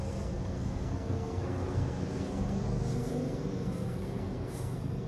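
Steady low engine rumble with a constant hum, running without a break.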